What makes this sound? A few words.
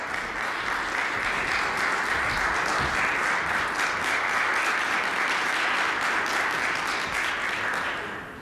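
audience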